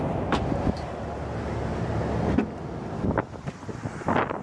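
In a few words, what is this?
wind noise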